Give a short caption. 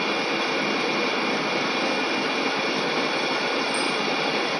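Heavy lathe turning a 150 kg steel forging, the carbide tool taking a facing cut across the spinning disc: a steady grinding hiss of the cut and machine with a constant high-pitched whine over it.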